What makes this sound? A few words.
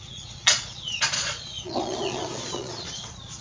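chicks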